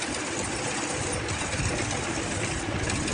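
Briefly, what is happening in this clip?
Burt wood lathe running steadily while a hand-held turning tool cuts a large spinning blue resin blank, giving a continuous motor hum with the scraping of the cut.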